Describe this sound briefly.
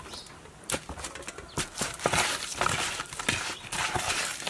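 Hands squishing and turning pieces of snakehead fish through a marinade in a plastic bowl.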